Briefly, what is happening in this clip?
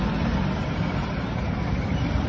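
Steady street traffic noise.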